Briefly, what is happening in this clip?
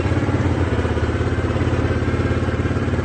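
Yamaha Kodiak ATV engine running steadily with a rapid, even pulsing beat, while its Bulldog 3000 lb electric winch winds in wire rope and drags the quad out of a creek.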